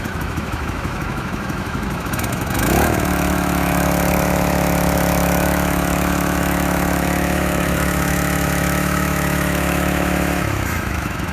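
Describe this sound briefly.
Kubota GS90 2.2 hp small gasoline engine on a test run.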